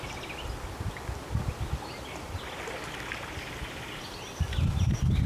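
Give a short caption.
Outdoor lakeside ambience with scattered short animal calls, such as frogs and birds.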